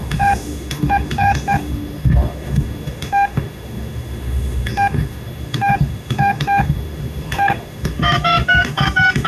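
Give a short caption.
Samsung SGH-T319 flip phone's keypad tones: short beeps, one for each key press as numbers are keyed in, mostly all at the same pitch and coming in quick runs.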